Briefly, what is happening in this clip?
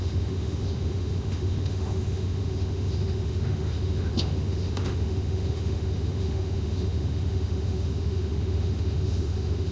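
Outdoor lakeside ambience: a steady low rumble with a steady hum over it, and many short, high chirps scattered throughout.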